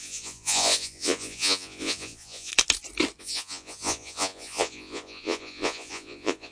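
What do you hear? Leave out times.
Close-miked biting and chewing of sauce-coated fried chicken, the crisp coating crunching in dense, quick crackles.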